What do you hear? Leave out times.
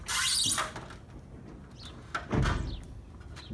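Scattered knocks and thumps.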